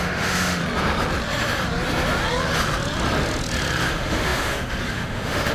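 Several pit bike engines revving up and down at once, their pitches rising and falling across each other.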